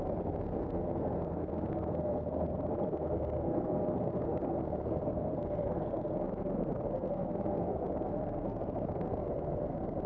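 Cessna 172's piston engine and propeller running steadily at low power, heard inside the cabin as the plane rolls on the ground, with no change in pitch or loudness.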